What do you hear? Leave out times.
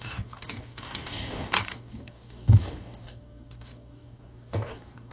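Close kitchen handling sounds as ingredients and a ceramic plate are moved about: scattered light knocks and clicks.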